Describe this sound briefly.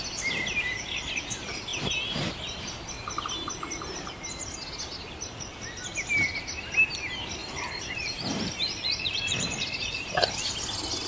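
Small birds chirping and twittering in a busy outdoor chorus, with many short, high calls overlapping, and a few faint clicks.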